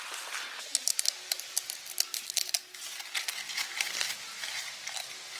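Plastic snack bag rustling, then a quick run of sharp crisp crackles as keropok fish crackers are handled and broken.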